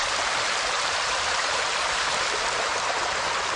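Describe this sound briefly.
Water flowing steadily, an even, unbroken rushing sound.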